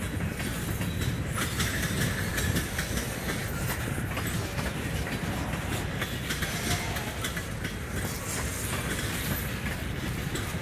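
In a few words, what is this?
freight train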